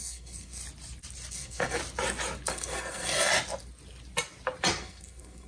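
A long slicing knife saws through the crusty bark of a smoked brisket in a few noisy strokes. Near the end come two short, sharp knocks on the wooden cutting board.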